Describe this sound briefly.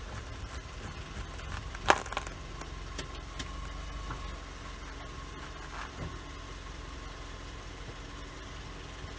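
Potato chips poured from a foil-lined crisp bag onto asphalt, the bag crinkling and the chips pattering down.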